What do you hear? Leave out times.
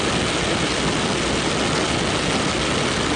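Wind rushing over an action camera mounted on the outside of a BMW 1M at track speed, mixed with tyre noise.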